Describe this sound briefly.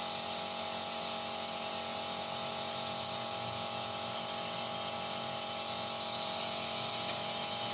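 Steady mechanical drone with a constant high whine from a vacuum carbon-cleaning rig working on a car engine, drawing the dark carbon-cleaner fluid through its canister.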